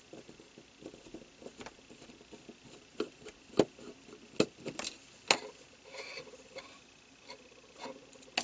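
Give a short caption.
Small hard-plastic clicks, taps and scrapes as a plug-in nightlight's casing is handled and its small Phillips screws are worked with a screwdriver.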